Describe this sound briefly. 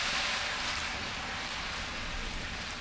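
White wine poured into a hot cast-iron skillet of onions, garlic and mushrooms, hissing and sizzling as it hits the pan.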